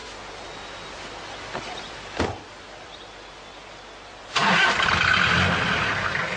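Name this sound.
car engine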